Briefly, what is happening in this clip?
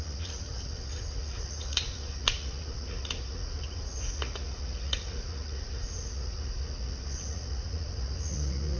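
A cat chewing a chicken foot: scattered sharp crunches of bone and gristle, over a steady low hum.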